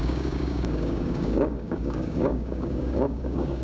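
Sport motorcycle engines idling in a group, with a few quick throttle blips, each rising and falling in pitch, from about one and a half seconds in.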